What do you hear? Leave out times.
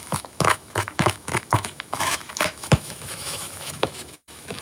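Metal spoon scraping and scooping a packed white powdery substance in a clear plastic tray.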